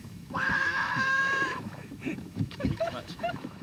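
A toddler's long, high yell held at a steady pitch for over a second, followed by a few short, softer calls, typical of a small child calling out to ducks.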